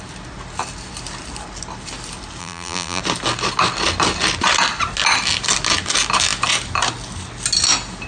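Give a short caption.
A knife cutting around the hard shell of a sweet granadilla (Passiflora ligularis), with faint scraping, crackling and several sharp clicks of the blade against the rind and a ceramic plate.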